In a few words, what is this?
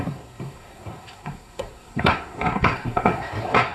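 rolling pin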